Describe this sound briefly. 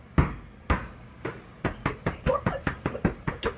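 Volleyball thudding off bare forearms as it is bumped upward again and again: a few separate hits.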